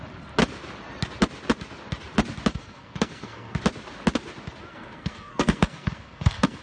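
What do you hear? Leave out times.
Fireworks going off.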